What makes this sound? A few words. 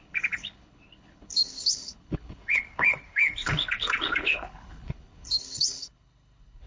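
birds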